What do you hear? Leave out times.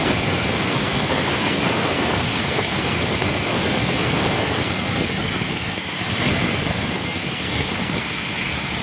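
Band sawmill running steadily and loudly, its blade cutting through balsa wood.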